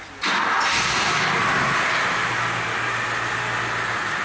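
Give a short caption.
Mercedes-Benz 450 SEL 6.9's 6.9-litre V8 starting.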